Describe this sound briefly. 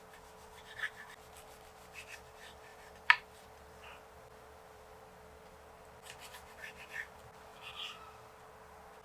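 A kitchen tap runs in a few bursts while cherry tomatoes are rinsed.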